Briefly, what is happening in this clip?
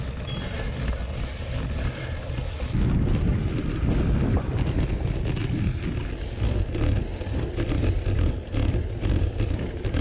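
Wind rushing over an action camera's microphone while riding a road bicycle, a steady low rumble.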